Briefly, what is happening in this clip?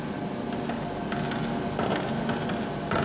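Steady mechanical hum holding a few fixed tones, with a few short knocks.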